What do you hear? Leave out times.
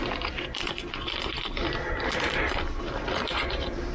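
Hands fiddling with small parts and a strip of tape: a fast, irregular scatter of faint light clicks and crinkles.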